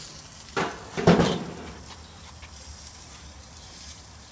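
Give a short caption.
A sauce-basted whole chicken sizzling on a hot gas grill, with spitting and crackling as sauce drips onto the grates and burners, set high enough that the grill smokes heavily.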